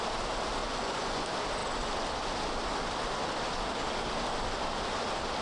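River water rushing steadily, with gusts of wind rumbling on the microphone.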